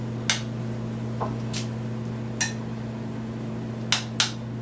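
Metal serving utensil clinking against a pan and a plate while beef and sauce are lifted out: five short sharp clicks, the last two close together near the end, over a steady low hum.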